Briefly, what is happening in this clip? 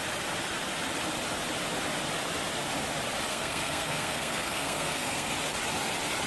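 Waterfall pouring off a rock overhang and splashing onto the rocks below.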